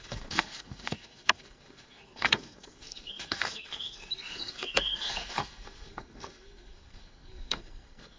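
Pages of a service book being turned and handled close to a microphone: a string of paper rustles and small knocks, the loudest about two and a half and five seconds in. A bird chirps in a quick run from about three and a half to five and a half seconds in.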